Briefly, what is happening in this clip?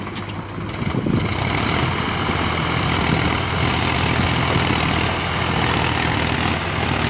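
Diesel engines of a farm tractor and a JCB backhoe loader working hard together to drag and push a loaded trolley out of deep mud.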